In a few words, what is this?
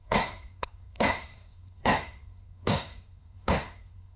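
knife chopping wood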